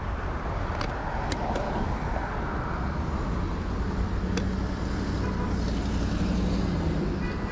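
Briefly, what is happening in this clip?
Steady city road-traffic noise heard from a moving bicycle: a constant low rumble of cars.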